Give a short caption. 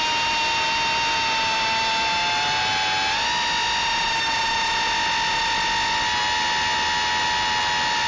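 High-pitched whine of a 130 mm FPV quadcopter's four DYS 1306 4000KV brushless motors spinning 3-inch Gemfan Flash props on a 4S battery, heard through the onboard camera.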